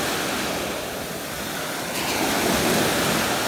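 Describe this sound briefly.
Small sea waves breaking and washing up over the sand at the water's edge.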